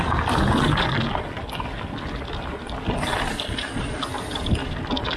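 Bicycle riding along a dirt forest trail: a steady rush of tyre and ride noise with frequent small irregular rattles and knocks.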